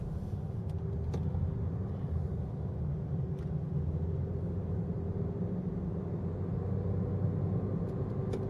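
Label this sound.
car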